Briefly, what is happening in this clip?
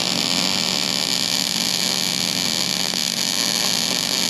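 Arc welding on thick steel plate.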